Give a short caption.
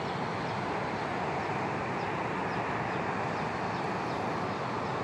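A river in flood rushing steadily, swollen almost to the top of the bridge. A faint high chirp repeats at an even pace over the water noise.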